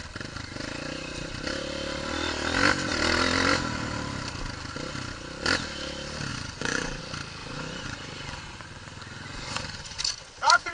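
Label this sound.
dirt bike engine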